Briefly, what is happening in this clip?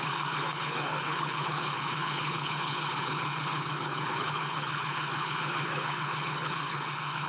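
Lockheed Hudson's radial piston engines running on the ground at low power, a steady, rapidly pulsing throb with propeller noise.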